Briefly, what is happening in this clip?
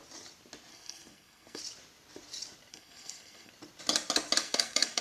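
Wire whisk beating egg and coconut-flour pancake batter in a plastic bowl, the wires clicking against the bowl.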